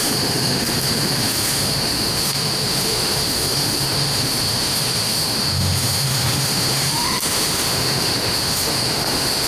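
Steady high-pitched drone of forest insects, with a few short clicks, the sharpest about two-thirds of the way in.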